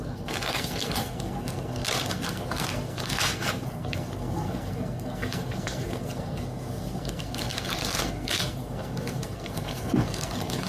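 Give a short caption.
Zip-lock plastic bags of small metal kit parts being handled and set down on a desk mat: plastic crinkling and rustling, with scattered sharp clicks and light clinks of loose nuts, bolts and plates.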